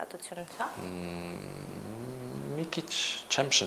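A low man's voice holding a long drawn-out hum or vowel for about two seconds, steady at first and wavering in pitch toward the end, between short bits of speech.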